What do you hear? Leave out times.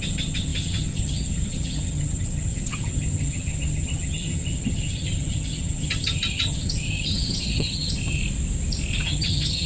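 Insects and other small creatures calling.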